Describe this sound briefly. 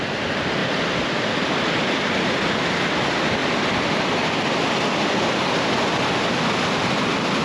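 Ocean surf breaking on a sandy beach.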